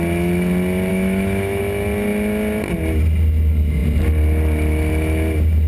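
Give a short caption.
KTM X-Bow's turbocharged four-cylinder engine heard right at its custom black stainless-steel exhaust while driving. The exhaust note climbs again and again as the car accelerates and falls back between pulls, loud throughout.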